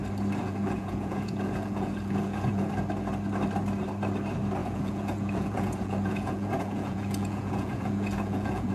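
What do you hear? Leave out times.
Midea front-loading washing machine turning its drum during the rinse cycle: a click.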